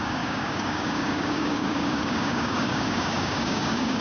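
Steady rushing outdoor background noise with a faint low hum underneath.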